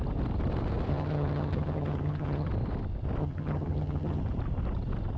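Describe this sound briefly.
Loud, steady wind noise on the microphone of a moving motorcycle.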